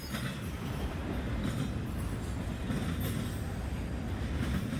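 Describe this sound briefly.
Freight train rolling past.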